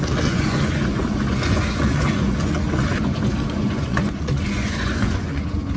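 Thick glutinous-rice, palm-sugar and coconut-milk mixture bubbling in a non-stick pan as a plastic spatula stirs and scrapes through it, over a steady low hum.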